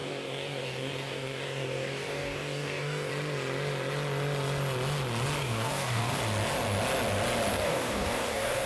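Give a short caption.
Turbocharged diesel engine of a competition pulling truck at full throttle under load, dragging the sled.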